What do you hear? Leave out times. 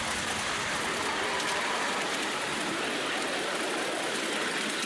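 Miniature steam railway train running along the track, heard from a riding car: a steady noise of wheels on the rails with faint clicks.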